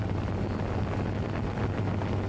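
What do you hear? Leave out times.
Steady hum of a DJI Phantom 2 quadcopter's four motors and propellers, picked up by the camera it carries, with rushing wind on the microphone. The pitch holds level throughout.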